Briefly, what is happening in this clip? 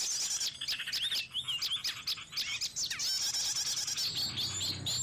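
Bird-lure recording of small songbirds calling.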